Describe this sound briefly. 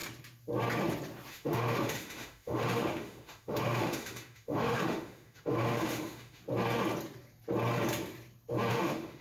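GE belt-drive top-loading washing machine agitating a load.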